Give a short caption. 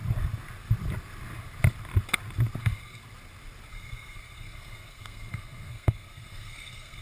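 Skis sliding and carving over groomed snow, with wind rumbling on a body-worn action camera's microphone and a few sharp knocks.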